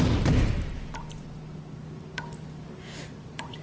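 Banging on a closed door: a few heavy blows in the first half-second that die away. Then three faint water drips from a tap, a little over a second apart, over a low steady hum.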